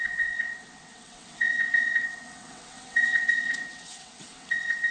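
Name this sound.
beeper collar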